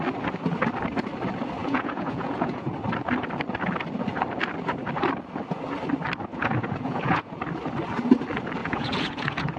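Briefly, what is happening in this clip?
Express passenger train running at speed, heard from its open door: a steady rush of wheels on rails and wind, with scattered short clicks from the running gear.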